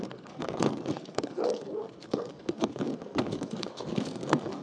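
A Bouvier des Flandres charging across grass at a decoy in a ring-sport face attack, heard as scattered short knocks and brief animal calls.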